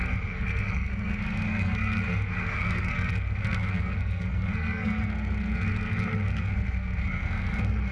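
Citroën Saxo VTS rally car's four-cylinder engine running hard at high revs, heard from inside the cockpit, with a few brief dips in pitch between stretches of pulling.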